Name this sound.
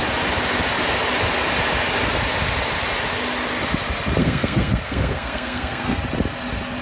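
mechanical hum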